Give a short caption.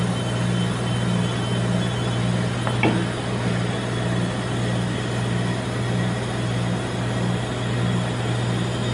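Steady low hum of the ice-cream-roll machine's refrigeration compressor under its steel cold plate.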